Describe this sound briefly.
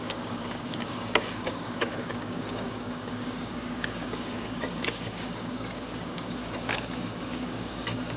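Scattered light plastic clicks and taps as a motorcycle fairing panel is handled and pressed into its grooves, over a steady low hum.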